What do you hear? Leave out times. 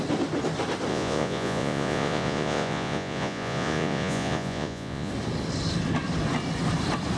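A steam-hauled train of passenger coaches behind a GWR 57xx pannier tank rolls past and draws away, its wheels clicking over the rail joints.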